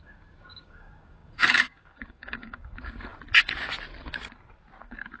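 Footsteps crunching and scuffing on a gravelly path, irregular, with two louder crunches, one just before one and a half seconds in and one a little before three and a half seconds in.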